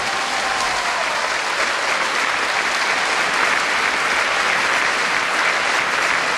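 A hall audience applauding steadily, many hands clapping together.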